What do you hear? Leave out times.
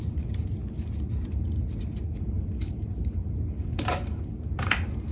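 Dried chili pods being torn open and destemmed by hand: the brittle skins crackle and snap in scattered small clicks.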